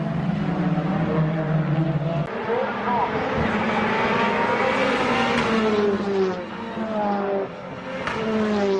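TCR touring cars racing past, their turbocharged four-cylinder engines rising in pitch to a peak about four and a half seconds in and then falling away, with another car's engine note dropping near the end.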